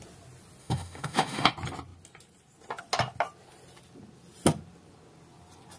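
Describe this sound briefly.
Wooden window shutters being unfastened and pushed open by hand.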